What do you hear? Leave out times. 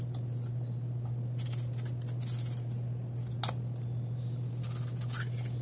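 Hands rubbing and turning raw pieces of avoli (pomfret) in water in a steel bowl: wet squishing, light splashes and small clicks of fish against metal.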